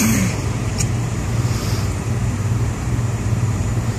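A steady low mechanical hum with a faint even hiss, broken by a single short click about a second in.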